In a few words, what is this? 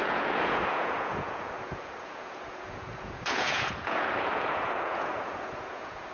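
gunshot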